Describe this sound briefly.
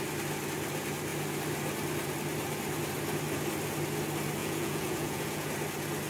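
Couscous extrusion production line machinery running steadily: a continuous mechanical hum with a constant low tone under a dense machine noise.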